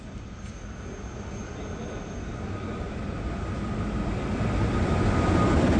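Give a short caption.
ÖBB Railjet push-pull train, cab car leading and class 1116 Taurus locomotive at the rear, approaching along the platform. Its rumble grows steadily louder as it nears, with a faint steady high whine.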